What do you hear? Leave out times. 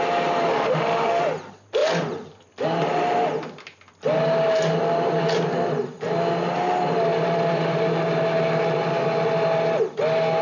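Handheld immersion blender running in a pot of cooked tomatoes, puréeing them into sauce.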